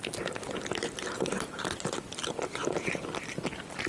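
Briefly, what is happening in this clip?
A cat chewing dry kibble.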